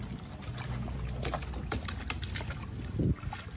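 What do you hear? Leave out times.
Water and Orbeez water beads sloshing and splashing in a plastic paddling pool as a child moves and paddles her hands through it.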